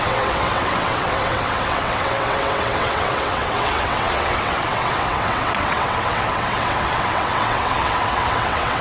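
Steady outdoor night background noise: an even hiss with a faint high steady tone running through it, and one short click about five and a half seconds in.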